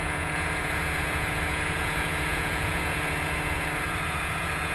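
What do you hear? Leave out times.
Engine of an open ultralight trike running steadily in flight, mixed with a rushing hiss of airflow.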